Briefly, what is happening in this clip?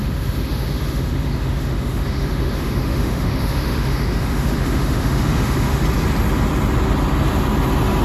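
Fendt 720 tractor's six-cylinder diesel engine working steadily under load while pulling a plough, growing gradually louder as the tractor approaches and draws close.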